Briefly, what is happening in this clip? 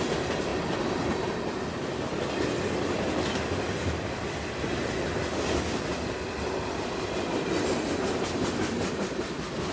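Freight train's boxcars and refrigerator cars rolling past at steady speed: a continuous rumble with repeated wheel clicks on the rails.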